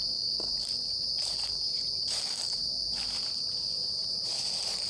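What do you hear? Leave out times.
Steady high-pitched chirring of night insects in a forest, with scattered rustling of footsteps in dry leaf litter.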